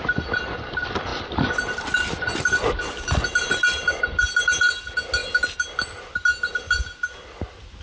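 A bird dog's collar bell jingling irregularly as the dog moves through the cover, stopping briefly near the end, over footsteps rustling in dry leaves.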